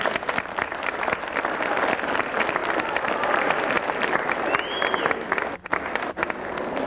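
An audience applauding, with a few high whistles on top.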